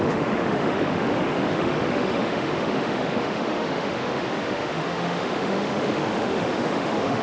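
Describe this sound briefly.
Ocean surf breaking and washing up a sand beach: a continuous rush that swells and eases with each wave.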